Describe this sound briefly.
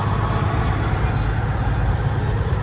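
Semi-truck's diesel engine running steadily, heard from inside the cab while driving.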